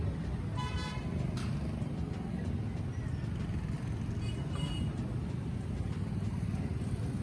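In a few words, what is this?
street traffic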